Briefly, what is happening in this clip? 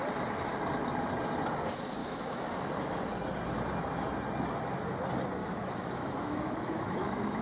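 City street traffic with trams and buses passing: steady vehicle running noise.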